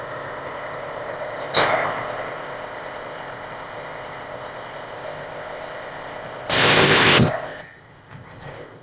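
A steady mechanical hum with a sharp knock about one and a half seconds in that rings off over a second. Around six and a half seconds in comes a loud burst of hissing noise lasting under a second, after which the hum stops.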